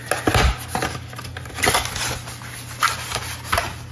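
Cardboard trading-card hobby box being handled and opened by hand: a few short knocks and scrapes, the loudest about half a second in, with softer rustles and taps later.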